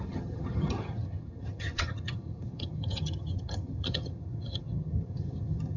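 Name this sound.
hand tools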